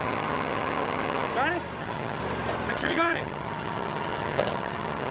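Wood-Mizer LT40 portable band sawmill's engine running steadily at idle. A voice calls out briefly twice, about one and a half and three seconds in.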